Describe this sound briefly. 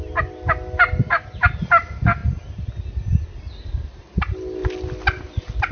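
Turkey mouth call blown to imitate hen turkey yelps.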